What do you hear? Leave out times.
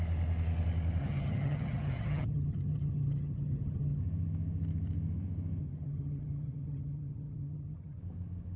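Boat engine running steadily under way.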